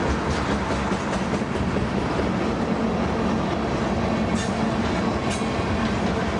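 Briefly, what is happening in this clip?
Railroad tank cars of a long oil train rolling steadily past, steel wheels clattering over the track.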